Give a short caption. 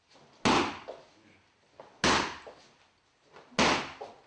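Hard strikes landing on a padded kick shield.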